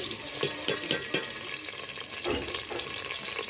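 Sliced onions going into hot cooking oil in a steel pot and sizzling with a steady hiss, with a few knocks as the pieces drop in.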